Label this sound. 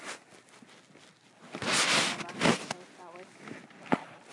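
plastic bag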